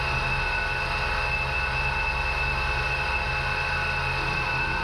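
Heavy woodworking machine running steadily, a low rumble of motor and cutterhead under a steady high whine.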